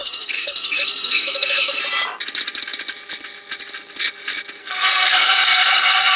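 Experimental soundtrack of clinking, rattling and clicking textures over a high hiss, with a few steady held tones; it swells louder about five seconds in.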